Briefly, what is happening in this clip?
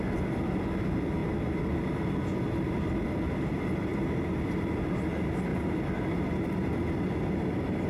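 Cabin noise inside a Boeing 737-800 taxiing, its CFM56-7B engines at low taxi thrust: a steady rumble with a few steady tones over it.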